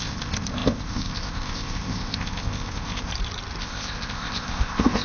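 Thin-sliced pork belly sizzling on a hot black griddle: a steady hiss with scattered small crackles.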